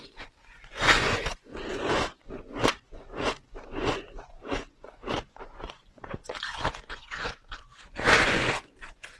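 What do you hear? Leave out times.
Close-miked crunching as a person bites and chews blocks of soft, powdery shaved ice: a dense run of irregular crisp crunches.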